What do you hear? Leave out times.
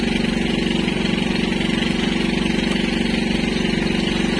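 Outrigger fishing boat's engine idling steadily, an even fast chugging that holds the same pitch throughout.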